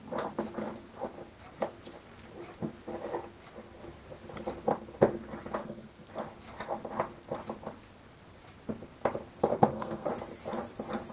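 Small metallic clicks and light scraping as percussion-cap nipples are threaded by hand into a Colt 1851 Navy replica's steel cylinder with a nipple wrench, the wrench tip clinking on the nipples as the cylinder is turned in the hand. The clicks come in clusters, with a short pause a little past the middle.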